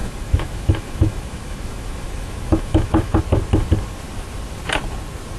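Light knocks and taps of hard plastic on a tabletop from handling the acrylic stamp block and ink pad. There are four spaced taps, then a quick run of about eight in just over a second, then a single knock near the end.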